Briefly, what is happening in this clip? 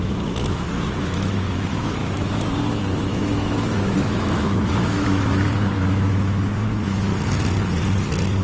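Honda petrol walk-behind lawn mower's single-cylinder four-stroke engine running steadily while cutting grass.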